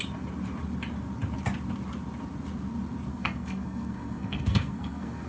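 A handful of light clicks and taps from things being handled at a desk, with a duller knock about four and a half seconds in, over a steady low hum.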